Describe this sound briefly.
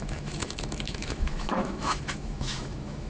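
Thin clear plastic card sleeves rustling and crinkling as trading cards are handled and slid into them, with scattered light clicks and taps. A stack of sleeves is riffled through to separate them.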